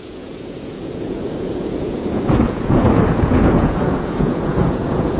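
Rain fading in, then a long rumble of thunder that begins about two and a half seconds in and peaks soon after, over continuing rain.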